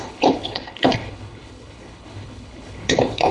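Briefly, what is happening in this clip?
Hot chocolate stirred in a small aluminium pot with a long black utensil: liquid swishing.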